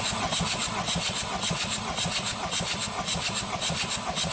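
Ford Duratorq diesel engine turned over by its starter for a compression test: an even, rapid, rhythmic pulsing with a strong hiss, stopping near the end as cranking ends.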